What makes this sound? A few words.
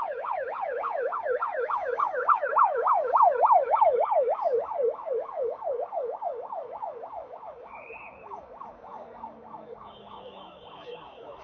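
siren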